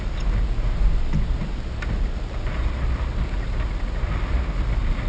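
Low wind rumble on the camera's microphone aboard an open boat, with a couple of faint clicks.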